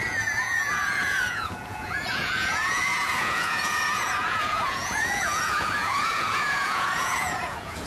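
Riders on the Big Thunder Mountain Railroad mine-train roller coaster screaming and whooping, several high voices overlapping, over the steady rumble and rattle of the train running on its track.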